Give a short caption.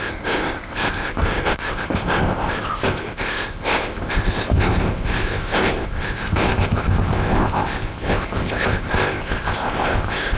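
Mountain bike descending an enduro trail at speed: tyres rolling over dirt with constant irregular knocks and rattles from the bike, over a steady wind rumble on the microphone.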